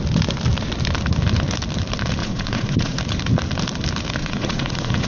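Dry grass and undergrowth burning with a steady crackle of many small snaps, and one dull thump about halfway through.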